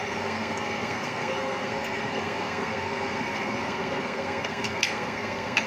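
A metal spatula stirring a milk sauce in a metal wok, over a steady whirring hum; near the end the spatula gives a few sharp taps against the pan.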